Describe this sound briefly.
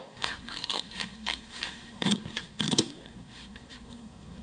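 Scissors snipping through fabric and tape.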